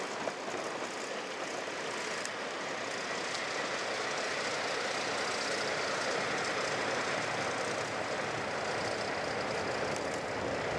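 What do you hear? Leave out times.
Parked diesel semi-truck engine idling, a steady mechanical noise.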